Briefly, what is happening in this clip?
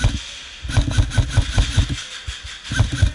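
Airsoft electric rifle firing close by in five bursts of rapid shots.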